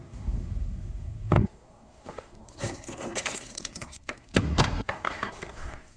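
A low rumble, then a sharp knock, followed by a run of clicks, clatter and knocks with a heavy thud about three-quarters of the way through.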